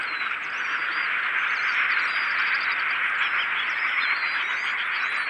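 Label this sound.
bird flock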